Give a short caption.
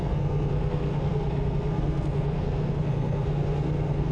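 Semi-truck diesel engine and road noise heard from inside the cab, a steady low drone while cruising at highway speed.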